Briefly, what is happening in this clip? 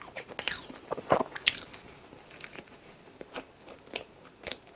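Close-miked chewing of a soft cream-filled mammoth bread: a steady run of small wet mouth clicks and smacks as it is eaten.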